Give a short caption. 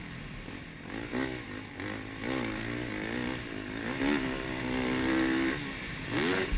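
Yamaha YZ450F's four-stroke single-cylinder 450 engine, heard from on board the bike, revving up and down over and over as the rider works the throttle and shifts around a motocross track.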